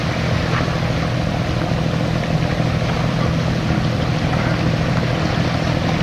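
Boat engine running steadily, a low even drone under a broad hiss of water.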